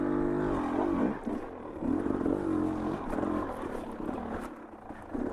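KTM dirt bike's engine running at low speed over a rocky trail, its revs rising and falling with the throttle, and easing off briefly near the end before picking up again.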